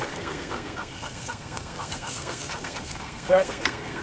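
A hunting dog panting softly and rhythmically.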